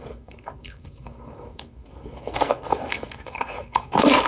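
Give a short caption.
Powdery, slushy ice being crunched and chewed in the mouth.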